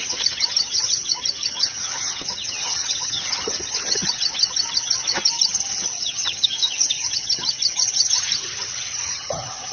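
Outdoor insect chorus: a steady high-pitched buzz, with rapid high chirping over it that pauses about eight and a half seconds in and then resumes. A few faint soft knocks.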